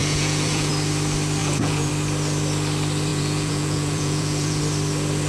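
A steady low hum, with one short knock about two seconds in as a green wood stick is handled against a saw blade on a wooden workbench.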